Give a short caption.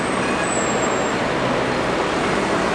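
Steady city traffic noise, an even rumble of road vehicles.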